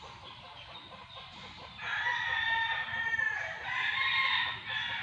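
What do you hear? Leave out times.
Roosters crowing.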